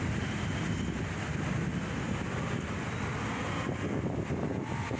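Steady noise of city road traffic mixed with wind on the microphone.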